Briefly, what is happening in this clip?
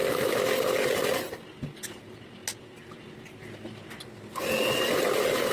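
Electric hand mixer beating a brown sugar and egg mixture in a plastic bowl, switched on in three bursts.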